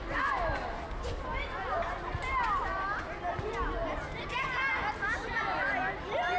Lülsdorf, Niederkassel, Deutschland - Schulhof, Pause / Schoolyard, break
Kinder rechts vom Mikrophon auf dem Schulhof, Kinder auf dem Weg zur Schule und Autos links vom Mikrophon / Children right from the microphone in the schoolyard, children on their way to school and cars left from the microphone
Niederkassel, Germany, 20 May 2015